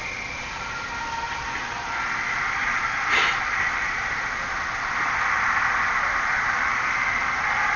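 Ice hockey game sound at rink level: a steady wash of arena noise from crowd and skating that swells a little about two seconds in, with one sharp knock about three seconds in.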